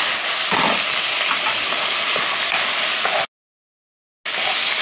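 Meat, shrimp and chopped vegetables sizzling steadily in a frying pan as they are stir-fried with a wooden spoon, with a few sharp clacks of the spoon against the pan; the onions are being cooked until half translucent. The sound cuts out completely for about a second past the middle, then the sizzling resumes.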